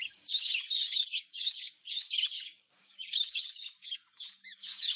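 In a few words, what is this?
budgerigar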